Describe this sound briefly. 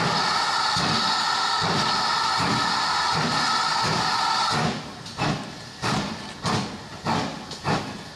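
GWR Manor class 4-6-0 steam locomotive starting its train.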